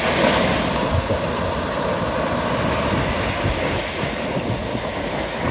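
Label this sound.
surf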